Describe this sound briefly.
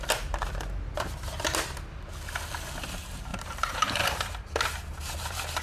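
Toy car packaging being handled and opened by hand: scattered small clicks and taps of plastic and cardboard.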